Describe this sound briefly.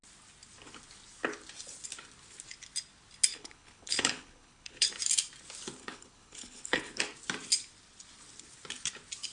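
Irregular small clicks, clinks and snips of close-up handwork: needle-nose pliers working small metal pins out of a model ship's hull, and the model's small parts and rigging tapping and rattling against a plastic tray.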